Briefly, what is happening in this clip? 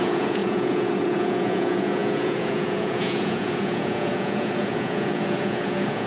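Car wash machinery running steadily, a hum with several steady tones heard through the glass of the waiting area.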